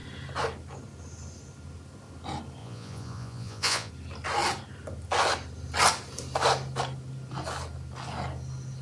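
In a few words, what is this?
spatula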